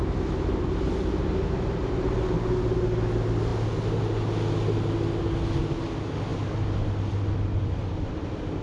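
Boat motor running steadily while under way, a low drone with some wind and water noise. It eases a little about five and a half seconds in.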